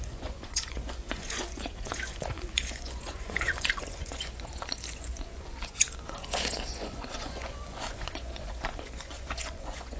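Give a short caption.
Close-miked eating by hand: a person chewing and biting mouthfuls of rice, omelette and fried vegetables, with scattered sharp clicks and crunches.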